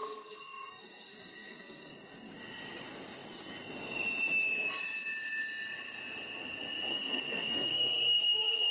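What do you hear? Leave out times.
Rail cars rolling past with their wheel flanges squealing against the rails: several high squeals rise, shift and fade over a steady rolling rumble.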